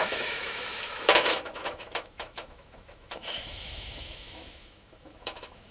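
LED backlight strips being handled and set down on a TV's metal back panel: light clicks and knocks with some soft rubbing, the loudest knock about one and a half seconds in.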